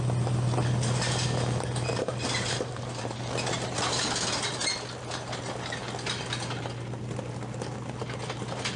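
Jeep Grand Cherokee engine running steadily as it tows an empty flatbed utility trailer over gravel, with the trailer's metal frame and hitch clinking and rattling over the bumps. The rattling is busiest in the first half and eases as the vehicle pulls away.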